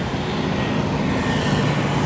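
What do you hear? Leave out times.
Steady low rumble of a large engine.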